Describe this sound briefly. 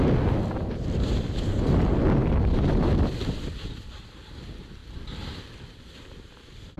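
Wind buffeting a helmet-mounted action camera's microphone as a skier goes down through powder, a loud rushing noise.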